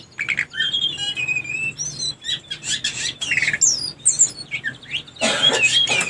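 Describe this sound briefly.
Hill blue flycatcher singing: a steady run of quick, high whistled phrases and chirps.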